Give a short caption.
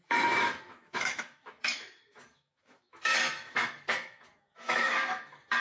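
Steel pieces of a flat-bar twisting jig (a square steel tube and a steel twisting lever) clanking and scraping against a steel work table.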